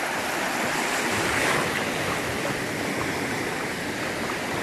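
Small surf breaking and washing up a shallow sandy shore in a steady, even wash that swells briefly about one and a half seconds in.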